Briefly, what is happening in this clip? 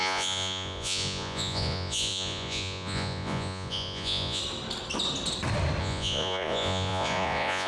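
A basketball bouncing on a hardwood gym floor again and again during play, with players and spectators calling out indistinctly, echoing in a large hall.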